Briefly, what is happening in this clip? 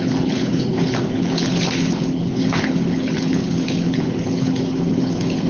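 Whisk stirring flour into a wet batter in a plastic bowl: a continuous swishing and scraping with a few brief sharper strokes, over a steady low hum.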